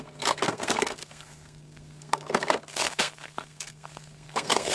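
Crunching and scraping on snow-covered ice in three irregular bursts, as ice-fishing gear is gathered up and boots shift in the snow.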